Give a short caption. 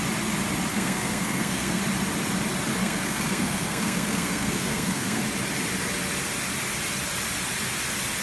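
PVC cable-sheathing granulating line running: a steady machine drone under a strong, even hiss.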